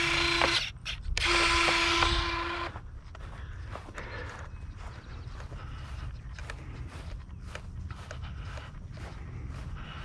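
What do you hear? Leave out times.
Electric retractable landing gear of an E-flite F-16 Thunderbird jet cycling.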